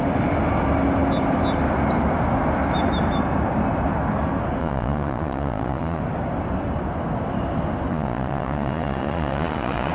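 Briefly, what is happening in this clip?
Freight train rolling slowly through a rail yard: a steady rumble of passing freight cars, with brief high chirps now and then.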